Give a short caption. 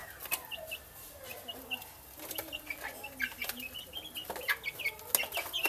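A flock of young growing chickens peeping and clucking continuously as they feed, with sharp clicks of beaks pecking at a plastic feed dish.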